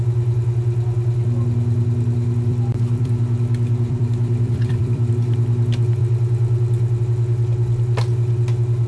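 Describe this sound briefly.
Steady low machine hum.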